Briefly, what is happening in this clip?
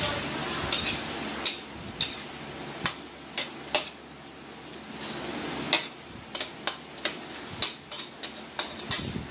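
Metal spatula clacking and scraping against a metal wok while shrimp are stir-fried.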